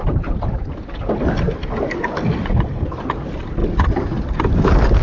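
Wind buffeting the microphone on a small boat on open water, with water lapping at the hull and scattered light knocks and clicks. The wind rumble grows stronger near the end.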